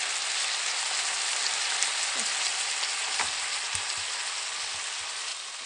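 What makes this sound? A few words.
frying pan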